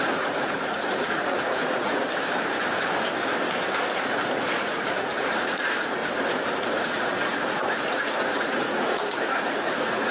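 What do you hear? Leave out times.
Steady rush of water from the boat's spray jets and wake along the hull of a moving fishing boat, with scattered faint clicks and knocks.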